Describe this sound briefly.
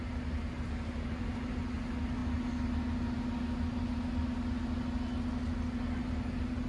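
City street traffic: a steady low rumble of road vehicles.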